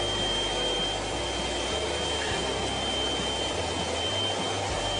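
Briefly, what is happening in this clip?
Vacuum cleaner running steadily, a rush of air with a thin high whine, its nozzle held against a cat's fur.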